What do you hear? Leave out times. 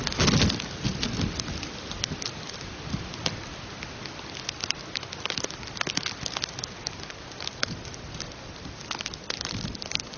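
Sleet and freezing rain pattering steadily on ice-crusted surfaces as many small, dense ticks.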